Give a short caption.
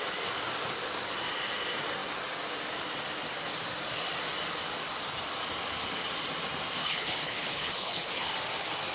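Several Hornby OO-gauge model trains running round their track together: a steady whir of their small electric motors and wheels on the rails.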